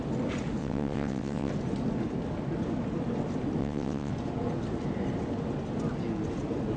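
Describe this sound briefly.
Steady hubbub of a large crowd of spectators, many voices blending into one continuous murmur.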